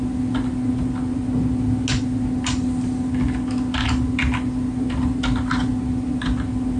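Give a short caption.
Computer keyboard keys clicking faintly one at a time, with irregular gaps, as a file name is typed. A steady low hum runs underneath.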